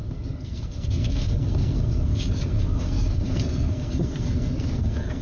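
Car driving: a steady low rumble of engine and road noise heard from inside the moving vehicle.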